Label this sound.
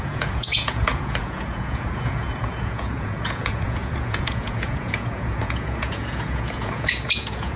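lovebird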